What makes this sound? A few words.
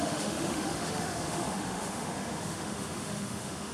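vehicle engine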